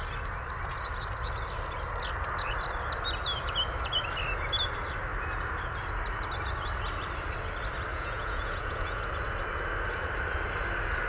near airport Köln Bonn, Nordschneise, runway - aircraft descending
northern runway, at the edge of Köln-Bonn airport, which is embedded into a beautiful heathland and forest area, with rich biodiverity. The area is in parts a result of the degradation by military training after WW2.
Military exercises with tanks and other vehicles led on the one hand to the fact that the expansion of the forest and bush area was counteracted, a quite useful measure in the nature conservation sense. On the other hand, the loss of valuable biotopes was often associated with this. The practice operation caused ecological damage and resulted in drainage and filling of wetlands. Large areas were used for the barracks. But the military restricted area also meant that nature could develop undisturbed in large parts of the heath. It was also not possible to build residential or commercial buildings on the heath areas.
(Sony PCM D50, DPA4060)